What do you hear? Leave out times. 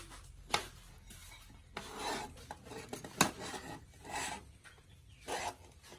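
Scraping and rubbing of a small plastic object against a plastic tabletop as it is handled and pushed about, with a few sharp knocks.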